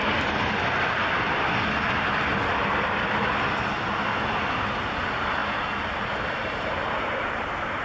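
Airbus A319 airliner's jet engines and rollout noise as it decelerates along the runway after landing. A steady rush, loudest at first, that fades as the aircraft moves away.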